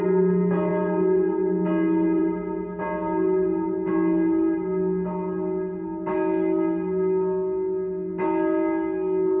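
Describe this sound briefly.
Full peal of four steel church bells cast by Böhler of Kapfenberg in 1922, tuned E-flat, F, G and B-flat, swinging and striking in overlapping rhythms.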